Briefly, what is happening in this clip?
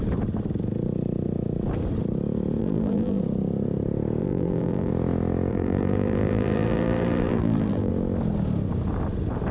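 KTM Duke's single-cylinder engine pulling the bike along a rough dirt track, its pitch climbing as the throttle is opened and dropping each time it is closed, again and again.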